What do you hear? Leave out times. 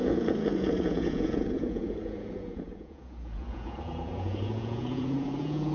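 Chevrolet C6 Corvette's LS2 V8 heard from behind through its quad exhaust.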